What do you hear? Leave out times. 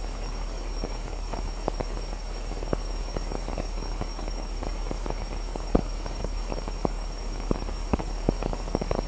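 Blank stretch of a 16mm film's optical soundtrack: steady low hum and hiss with scattered crackles and pops from dirt and scratches on the film, and a faint steady high whine.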